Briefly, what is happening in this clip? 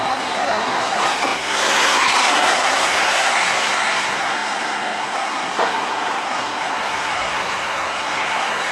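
Edinburgh tram, a CAF Urbos 3, running close past, with a rising electric whine as it gathers speed.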